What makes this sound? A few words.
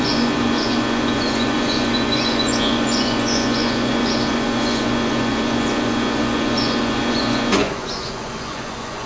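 hum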